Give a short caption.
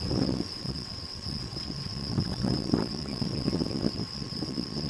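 A steady, high-pitched insect trill runs throughout.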